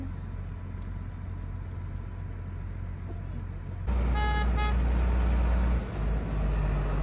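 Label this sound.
tractor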